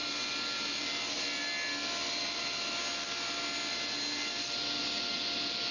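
Table saw blade, tilted to an 18-degree bevel, ripping along the edge of a wooden board: a steady loud cutting noise over the whine of the spinning blade. About four seconds in, the board clears the blade and the saw keeps running with no wood in the cut.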